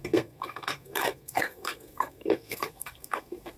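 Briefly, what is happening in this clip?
Close-up biting and chewing of dry white chalky clay: a quick run of sharp, dry crunches and snaps, a few bites at a time.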